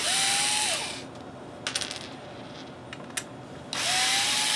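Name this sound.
electric screwdriver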